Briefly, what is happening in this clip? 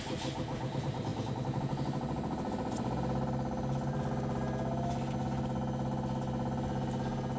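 Inside a moving VinLine trolleybus: the steady hum and whine of its electric traction drive over road noise.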